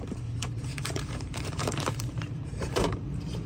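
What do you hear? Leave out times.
Wooden gift box being handled on a counter.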